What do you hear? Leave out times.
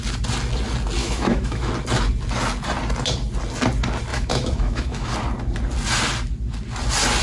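Soap-soaked sponges squeezed by hand in a stainless steel bowl of thick soapy lather.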